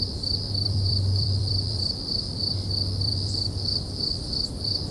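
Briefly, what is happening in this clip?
Insects chirping in a fast, steady high trill over a low hum that pulses on and off.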